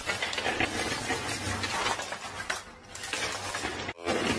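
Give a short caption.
Poker chips and coins clattering on a coin pusher machine as chips tumble over the front edge, a dense continuous clinking.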